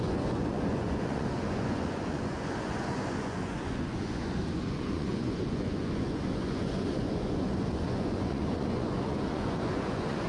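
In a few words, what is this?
ocean surf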